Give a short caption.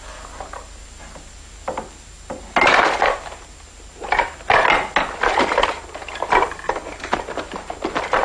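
A room being searched: irregular knocks, thuds and clatters of wooden drawers and objects being pulled out, moved and dropped, with rustling of papers and clothing.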